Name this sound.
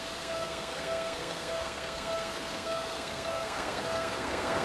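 train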